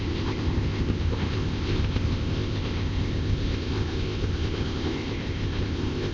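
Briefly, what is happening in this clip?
Intermodal freight train's double-stack well cars, some loaded and some empty, rolling past at speed: a steady, unbroken rumble and rattle of steel wheels on rail.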